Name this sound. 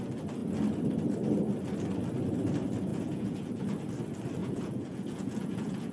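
thunderstorm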